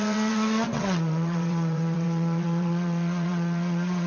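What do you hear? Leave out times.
Race car engine heard from inside the cockpit, running hard at high revs with its pitch climbing slowly.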